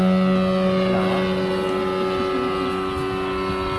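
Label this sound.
model airplane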